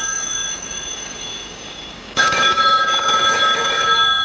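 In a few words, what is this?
telephone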